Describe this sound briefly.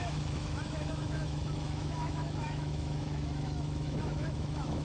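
Motorcycle engines running loudly and steadily under a crowd's shouting and chatter.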